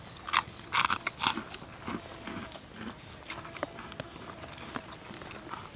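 People eating with their hands from a banana-leaf spread: a short cluster of sharp crackles, three or four, around a second in, then scattered faint clicks and rustles.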